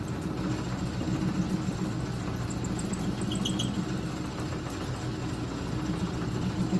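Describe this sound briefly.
Small metal lathe switched on and running steadily, its motor and drive humming as it turns a brass rod down in diameter.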